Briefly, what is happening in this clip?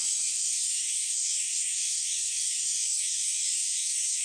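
Dense cicada chorus: a steady, high, loud hiss.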